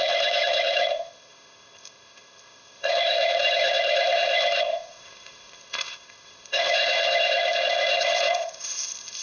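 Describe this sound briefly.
Telephone ringing.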